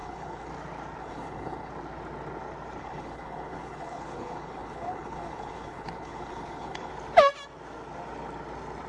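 One short air-horn blast about seven seconds in, the kind of sound signal a race committee gives during a sailboat race, over a steady background of wind and water noise.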